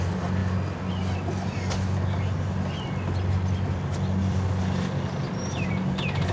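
A steady low hum with faint, short bird chirps scattered through it, mostly towards the end. About two seconds in, a single sharp knock, a shoe striking the wooden deck railing being climbed.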